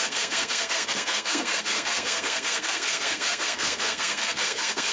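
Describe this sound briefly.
Hand sanding of a spruce cello top.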